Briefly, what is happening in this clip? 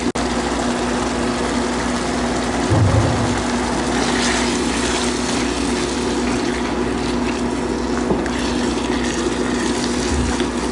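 Ground beef with tomato sauce and peppers sizzling steadily in a nonstick frying pan.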